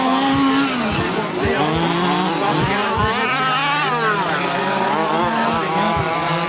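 Several large-scale petrol RC buggies racing, their small two-stroke engines revving up and down. Several engine notes overlap, each rising and falling as the cars accelerate and brake through the corners.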